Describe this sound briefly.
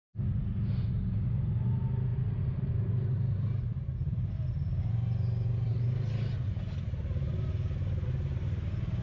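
Polaris RZR XP 1000's twin-cylinder engine running at low revs, its pitch rising and falling a little, as it crawls slowly over rocks.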